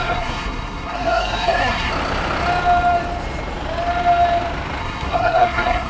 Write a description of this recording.
fire fighters parking their truck, directing it into garage, checking lights, horn, etc.